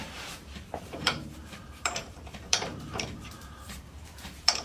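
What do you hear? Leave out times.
Scattered metal clinks, knocks and scrapes of sockets and hand tools handled against a truck's steel front suspension parts.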